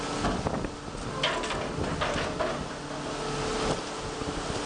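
Crab boat's engine running steadily under wind noise on the microphone, with scattered knocks and clatter as king crabs are sorted on an aluminium sorting table. The knocks come thickest a second or two in.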